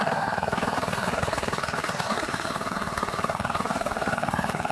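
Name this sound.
go-kart engine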